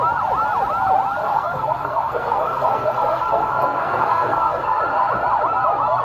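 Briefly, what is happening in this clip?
Several vehicle sirens sounding together and continuously, one in a fast yelp and others in a slow rising-and-falling wail.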